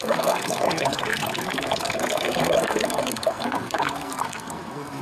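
Water sloshing and trickling as a handful of freshly caught smelts are rinsed by hand in clean water, with many small irregular splashes.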